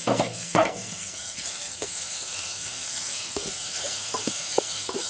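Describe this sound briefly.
Freshly grated ash gourd (white pumpkin) sizzling in hot ghee in an aluminium kadai as it is stirred, with a steady frying hiss. A metal ladle scrapes and clicks against the pan every so often.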